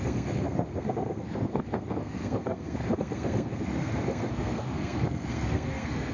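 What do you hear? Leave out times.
Steady low rumble of road and wind noise from a car travelling at highway speed.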